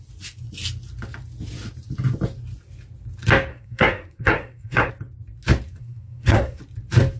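Kitchen knife slicing red and green chili peppers on a bamboo cutting board. Faint light taps at first, then, from about halfway through, sharp knife strikes on the board about two a second.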